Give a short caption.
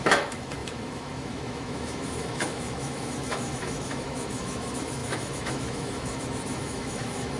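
A cloth rag rubbing and wiping inside the wrist-pin bore of an aluminium piston, with a few small clicks as the piston is handled.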